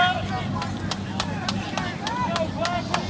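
Voices shouting at a football game: one long call at the start, then short shouts mixed with a quick run of sharp claps.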